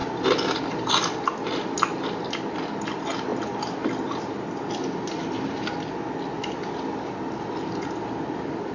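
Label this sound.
chip chewing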